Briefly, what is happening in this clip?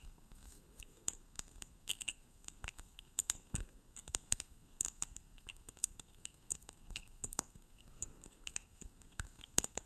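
Close-miked wet mouth sounds: glossed lips smacking and parting in a quick, irregular stream of small sticky clicks, with a few sharper, louder ones.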